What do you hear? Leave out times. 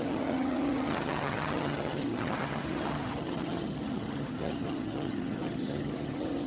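Dirt bike engine heard close from an on-board camera as the bike is ridden, its revs rising and falling over and over through the corners, with a few short rushes of noise along the way.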